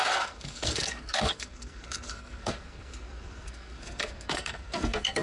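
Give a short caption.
Window air conditioner being dismantled by hand: long-handled cutters snip through its tubing and mounts, and sheet-metal parts clank and rattle as the fan motor is worked loose and lifted out.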